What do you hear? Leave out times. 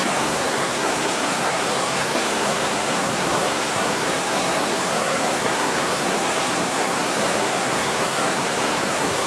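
Fast mountain river rushing in a steady, even roar of water.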